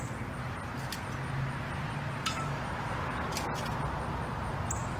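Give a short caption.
Metal tongs picking up charcoal briquettes and setting them on a cast-iron Dutch oven lid: scattered faint clicks and clinks.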